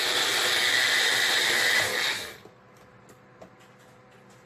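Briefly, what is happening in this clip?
Magic Bullet personal blender running, blending avocado and onion into guacamole.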